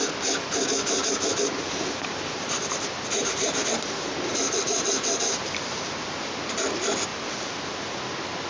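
Graphite pencil scratching on paper in quick back-and-forth sketching strokes, in four short bursts.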